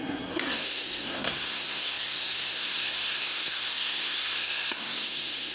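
A CNC plasma cutter's torch fired as a test from the control software, giving a steady loud hiss. It starts about half a second in and steps up with a click about a second later, a sign that the table and cutter are communicating and working.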